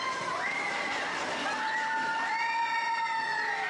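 Several roller-coaster riders screaming together, in long held screams that overlap and slide in pitch.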